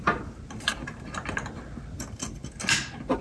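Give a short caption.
Scattered small clicks and taps.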